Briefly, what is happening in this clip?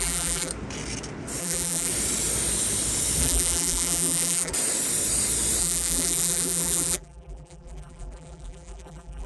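Spray paint hissing steadily onto a model truck body.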